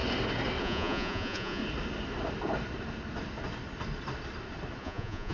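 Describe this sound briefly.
EN57 electric multiple unit running on the rails, its wheels clicking over rail joints over a low steady hum.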